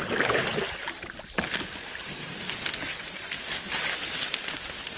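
Plastic kayak pushing into dense reeds: stems rustling and scraping along the hull and paddle in a steady crackle, with water sloshing around the bow.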